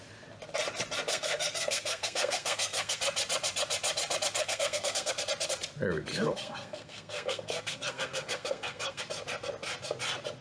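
A hand rubbing fast back and forth over a painted plastic stormtrooper armor piece, wiping and smearing the black paint to weather it: a rhythmic rasp of quick strokes. It breaks off briefly around six seconds, then resumes a little slower.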